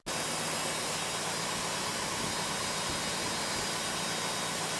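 Mazda RX-7 FC rotary engine idling steadily at about 1,000 RPM with no exhaust system fitted, running on a MegaSquirt 2 engine controller. It cuts in abruptly after a brief moment of silence.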